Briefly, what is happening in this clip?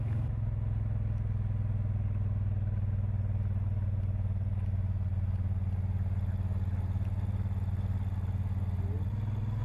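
Engine of a motor vehicle running steadily at a low, even speed while travelling alongside the riders, with road and wind noise.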